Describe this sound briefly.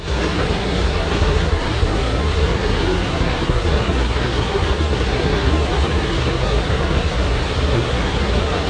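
Loud, steady rush of air through an HVAC return-air filter grille, noisy enough to measure with a sound meter; the owner blames the noise on the filter being sucked up into the ducting.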